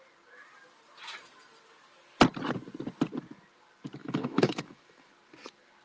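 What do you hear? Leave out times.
A sharp knock.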